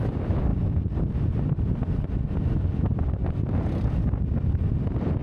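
Steady wind rush buffeting the microphone of a motor scooter travelling at road speed, with the scooter's running and road noise underneath.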